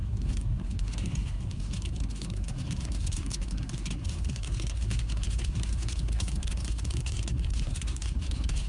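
Moving car heard from inside the cabin: a steady low rumble of tyres and engine under a dense pattering of rain and hail on the roof and windshield, which thickens about halfway through.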